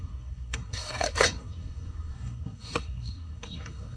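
A few sharp metal clinks of a stainless cooking pot and its lid as the lid is set back on the pot, the loudest about one and a half seconds in, over a steady low rumble.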